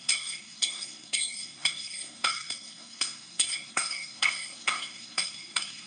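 Metal fork striking and scraping a ceramic plate about twice a second, knocking grated carrot off into a bowl; each stroke is a sharp clink with a brief ring.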